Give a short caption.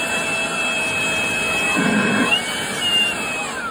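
Cordless electric leaf blower running.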